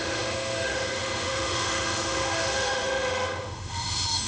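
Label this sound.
train horn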